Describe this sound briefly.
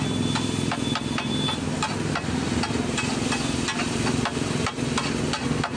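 Metal spatula repeatedly striking and scraping a large flat griddle (tawa) while chopping and mashing a dried-pea chaat mixture.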